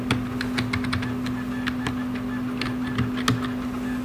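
Computer keyboard keys tapped one at a time, an irregular run of separate clicks as a password is typed, over a steady low hum.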